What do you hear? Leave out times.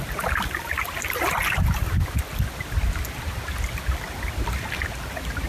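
Small wavelets lapping and trickling at a shallow sandy lake edge, in short irregular splashes.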